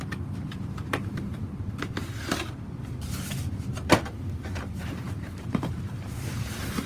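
Leather cowboy boots being handled: scattered light taps and clicks, one sharper knock about four seconds in, and two short rustles, over a steady low rumble.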